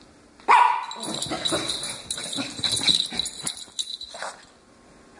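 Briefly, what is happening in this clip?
Small dogs barking and yipping in sharp, repeated calls while they chase each other in play, in several bursts with short silent gaps between them.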